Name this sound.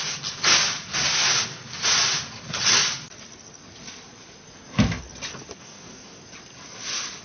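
swishing strokes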